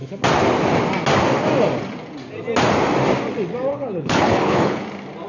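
Four handgun shots at an uneven pace, each one sudden and loud and trailing off in a long echo.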